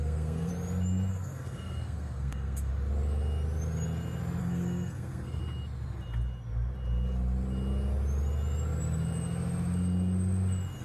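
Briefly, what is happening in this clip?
Kenworth T904 truck's diesel engine pulling hard through the gears, heard from inside the cab. The engine note climbs in each gear and drops at each of about six shifts, with a high turbo whistle rising and falling along with it.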